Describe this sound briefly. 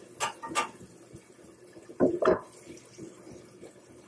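Sliced onions sautéing in a copper-bottomed stainless steel pan, stirred with a utensil that clinks and scrapes against the pan at irregular intervals over a faint sizzle.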